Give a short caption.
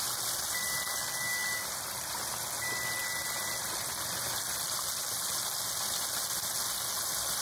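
Battered chicken pieces deep-frying in hot oil, a steady crackling sizzle.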